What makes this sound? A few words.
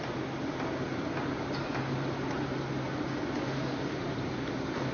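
engine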